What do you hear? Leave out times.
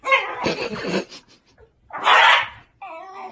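Two Shiba Inus vocalizing at each other.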